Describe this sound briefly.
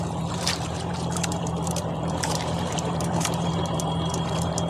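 Outrigger fishing boat's engine running steadily underway, a low even drone with scattered faint clicks and taps.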